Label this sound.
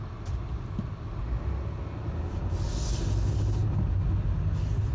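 pickup truck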